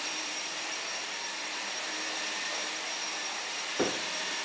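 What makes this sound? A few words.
blower noise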